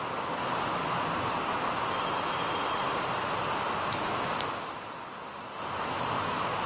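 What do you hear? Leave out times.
Heavy rain pouring down.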